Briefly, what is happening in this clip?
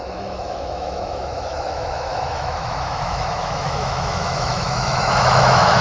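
The twin turboprop engines of a PZL M-28 Skytruck running at high power as it moves along the runway.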